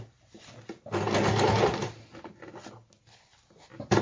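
Electric domestic sewing machine stitching a curved seam in short bursts: it stops just after the start, runs again for about a second, pauses for about two seconds, and starts up again near the end. The stop-start pattern comes from sewing slowly around a curve, pausing to pull pins and flatten the fabric underneath.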